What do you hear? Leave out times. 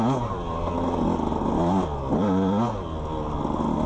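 KTM two-stroke dirt bike engine pulling along a dirt trail, its revs rising and falling in repeated swells as the throttle is opened and rolled off.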